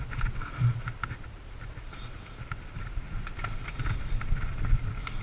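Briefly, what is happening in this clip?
Mountain bike riding over a dirt trail, heard from a camera on the bike or rider: steady rumble with rattles and a scatter of sharp knocks over bumps.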